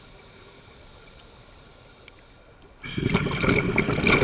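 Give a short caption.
Scuba regulator exhaust bubbles, picked up by a camera mask on the diver's own face.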